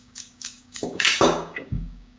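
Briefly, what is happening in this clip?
Metal clicks, scrapes and rattles of a brass lock cylinder being handled and taken apart with a small screwdriver, partly picked up through a contact mic on the lock.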